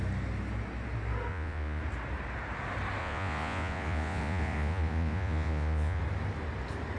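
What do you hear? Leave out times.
City street traffic: car engines and tyres on the road, a continuous hum that swells and fades as vehicles pass.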